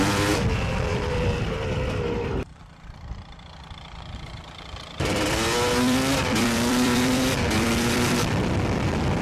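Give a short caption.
GR7 250 two-stroke enduro motorcycle's single-cylinder engine revving up hard under throttle, its pitch climbing and dropping back several times as it shifts up through the gears.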